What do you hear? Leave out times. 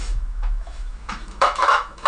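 A trading-card box and card stack being handled on a tabletop: a run of light knocks, taps and rustles.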